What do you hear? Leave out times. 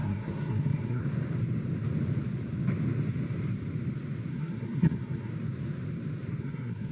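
Steady low rumbling background noise with no speech, broken by a few faint short clicks.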